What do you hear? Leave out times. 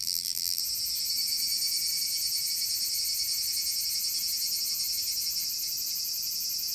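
Evening cicadas (higurashi, Tanna japonensis) calling in chorus.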